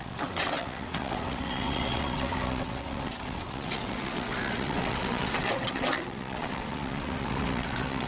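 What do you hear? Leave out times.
JCB 3DX ECO backhoe loader's diesel engine running under load as the backhoe bucket pushes over a large tree stump, the engine note swelling and easing with the hydraulic work. Occasional sharp knocks and cracks come from the bucket and the wood.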